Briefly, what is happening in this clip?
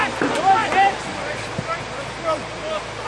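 Many short, overlapping men's shouts and calls from rugby players and touchline spectators, indistinct and at a distance, over a steady outdoor background hiss on the camera microphone.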